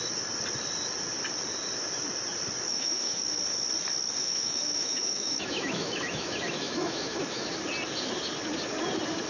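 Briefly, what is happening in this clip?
A steady, high-pitched insect chorus of trilling or buzzing. Its pitch and loudness change abruptly a few times.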